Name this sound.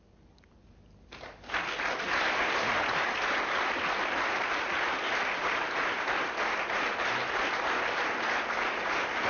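crowd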